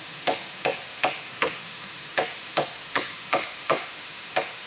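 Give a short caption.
Solognac Sika 130 Grip fixed-blade knife chopping into a green branch about 5–6 cm thick.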